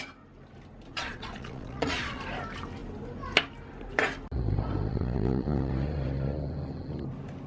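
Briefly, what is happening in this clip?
A ladle stirring a freshly watered curry in a large metal pot, with liquid sloshing and about five sharp knocks of the ladle against the pot.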